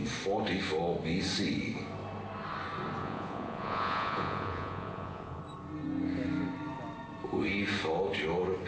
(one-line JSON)
{"title": "Priyadarshini Planetarium Rd, PMG, Thiruvananthapuram, Kerala, India - planetarium Trivandrum", "date": "2001-12-13 15:15:00", "description": "a visit to the Tiravanantapuram planetarium", "latitude": "8.51", "longitude": "76.95", "altitude": "36", "timezone": "Asia/Kolkata"}